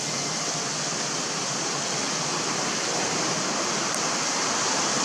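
Steady rushing outdoor background noise, even and unbroken, with a single faint click about four seconds in.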